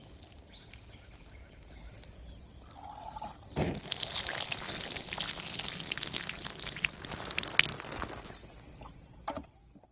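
Water streaming through holes punched in a tin can and splashing onto wet garden soil and puddles around seedlings. The splashing is light at first, gets much louder about three and a half seconds in, then fades away shortly before the end.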